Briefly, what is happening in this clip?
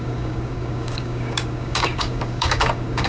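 Typing on a computer keyboard.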